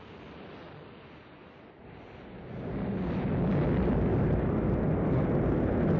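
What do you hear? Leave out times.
Rocket launch.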